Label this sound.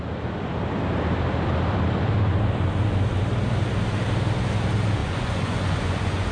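river rapids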